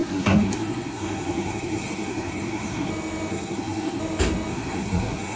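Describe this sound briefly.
Victor Taichung A26/85CV CNC lathe under power: a steady hum.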